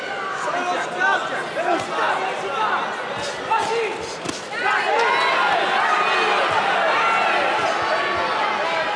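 Boxing arena crowd shouting and cheering, growing louder and denser from about halfway, with scattered short thuds from the ring.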